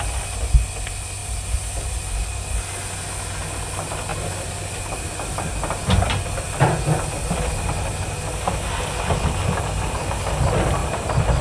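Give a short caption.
C58 steam locomotive moving slowly with its cylinder drain cocks open, letting out a steady hiss of steam over a low rumble and a few metallic clanks.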